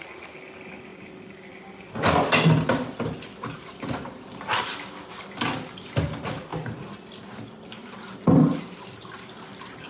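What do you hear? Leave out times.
A kitchen sink being cleaned out.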